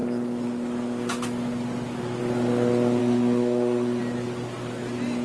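A steady, low droning hum, typical of a distant engine, runs throughout and swells a little in the middle. About a second in, a single sharp click: a putter striking a golf ball.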